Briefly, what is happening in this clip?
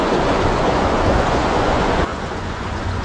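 Small mountain creek rushing over rocks, a steady rush of water.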